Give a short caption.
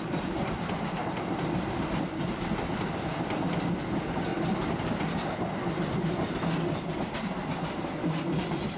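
Passenger train hauled by a CC 206 diesel-electric locomotive passing close by.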